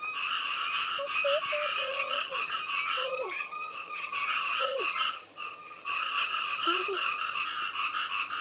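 A chorus of calling animals: a loud, dense, rapid pulsing that drops out briefly twice, with a few short sliding whistle-like tones beneath it.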